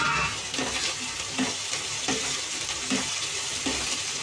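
Wooden spatula stirring chopped capsicum into onions frying in butter in a non-stick kadhai. There is a louder scrape right at the start, then a scrape against the pan about every three-quarters of a second over a faint sizzle.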